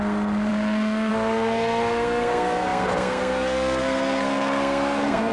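Ferrari 430 Scuderia's 4.3-litre naturally aspirated V8 at full throttle, heard from inside the cabin: the revs climb slowly, drop sharply at a quick upshift about five seconds in, then climb again.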